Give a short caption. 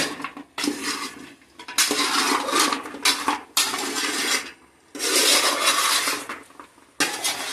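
Metal spoon scraping and clinking against an aluminium pan as fried small fish are stirred into thick pickle gravy, in a run of repeated scraping strokes with sharp knocks between them.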